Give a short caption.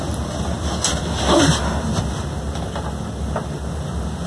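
Chalk on a chalkboard as numbers are written: a few faint, sharp taps and scrapes.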